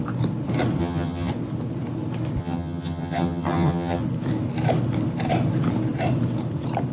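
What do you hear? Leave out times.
Dog gnawing on a rawhide strip: faint, irregular clicks of teeth working the hide, with short pauses.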